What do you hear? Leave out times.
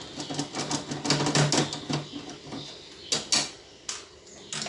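Irregular clicks, taps and clatter of a screwdriver and loose screws on the sheet-metal cover of a stereo's disc drive as it is unscrewed and handled.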